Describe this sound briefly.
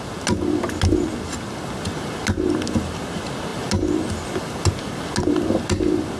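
Condor Pack Golok blade chopping into a wooden stick.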